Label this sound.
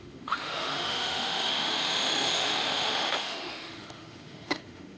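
electric knife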